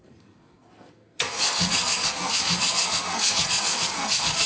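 Mercedes-Benz OM642 3.0-litre V6 diesel, out of the car, cranked over on its starter motor for a compression test: a loud, evenly pulsing cranking that starts suddenly about one and a half seconds in. The gauge in cylinder one reads 26 kg/cm², a healthy compression.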